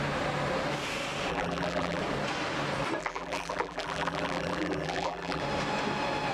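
Injection moulding machine running a plastic cap mould, a steady mechanical drone with a hum as the mould opens and closes through one cycle. The level dips briefly a few seconds in and again a little after the middle.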